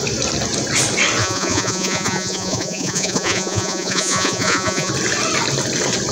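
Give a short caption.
Chicken and bottle gourd soup simmering in a pan with a steady, faint bubbling hiss, stirred now and then with a spatula.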